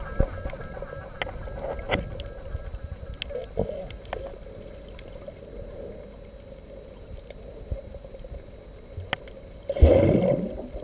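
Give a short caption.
Underwater ambience heard through a camera's waterproof housing: a steady muffled hum with scattered small clicks and crackles.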